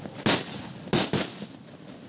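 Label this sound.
firecracker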